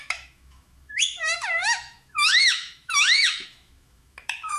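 Rose-ringed parakeet (Indian ringneck) giving a string of loud squawking calls that wobble up and down in pitch, with short gaps between them. A few quick clicks come at the very start.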